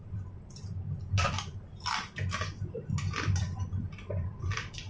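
Fried prawn crackers (kerupuk udang) being bitten and chewed close to the mouth: a string of short, crisp crunches at an irregular pace.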